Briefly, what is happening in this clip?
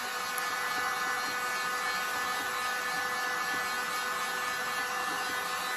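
Corded electric heat gun running steadily, its fan blowing with a constant motor whine as it heats shrink wrap on a tumbler.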